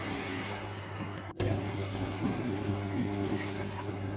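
Outdoor street noise with a steady low rumble and faint wavering hum, broken by a brief dropout about one and a half seconds in.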